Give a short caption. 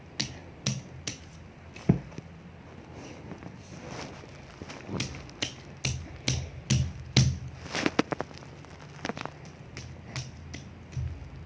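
A baby's hands slapping and patting against a glossy poster on the wall: irregular sharp taps, some in quick runs, with short pauses between.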